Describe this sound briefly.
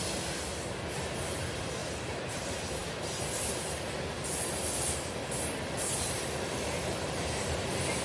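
Norfolk Southern covered hopper cars rolling past on the rails, a steady noise of steel wheels on track.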